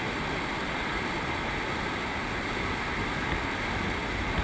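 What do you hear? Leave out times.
Steady rush of river water pouring over a weir.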